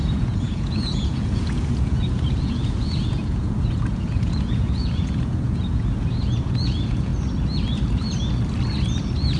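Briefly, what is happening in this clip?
Small birds chirping, many short high chirps in quick runs, over a steady low outdoor rumble.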